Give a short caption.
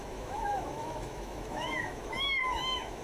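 Kittens mewing over and over in short, high-pitched mews.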